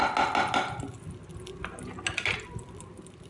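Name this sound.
spoon on pan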